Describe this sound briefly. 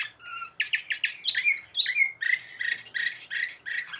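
Canary singing: three long phrases of fast warbling trills and rolls, separated by pauses filled with scattered single chirps.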